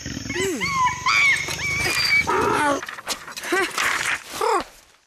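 Animal calls from a film soundtrack: a rough growl under gliding, squawking calls, then a run of short yelping calls before it falls quiet.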